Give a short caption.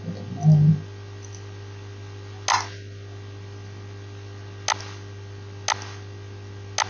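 Computer mouse clicking as menus are worked.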